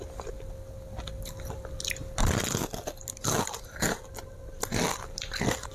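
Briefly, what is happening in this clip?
Close-up crunching and chewing of crispy battered fried chicken.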